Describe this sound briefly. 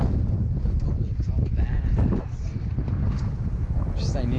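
Wind buffeting the microphone over the steady low rumble of a truck driving along a dirt forest road, with faint voices now and then.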